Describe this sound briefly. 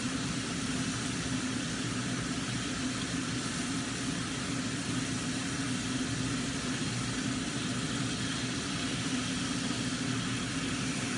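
Kitchen range hood fan running with a steady hum, over the hiss of mackerel frying in oil in a covered wok on a gas burner.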